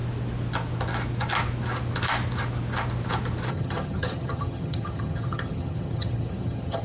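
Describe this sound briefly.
Hex tool turning cap screws into the metal top plate of a Manfrotto 502 fluid video head: scattered light metal clicks and ticks.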